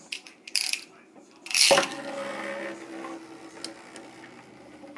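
Beyblade spinning tops on a bare wooden table: a few short clicks and rasps, then about two seconds in a loud ripping launch as a second top is ripcorded onto the wood, followed by a steady whirring hum of the spinning tops that fades.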